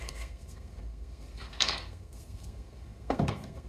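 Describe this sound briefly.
Gloved hands handling a bottle at a table.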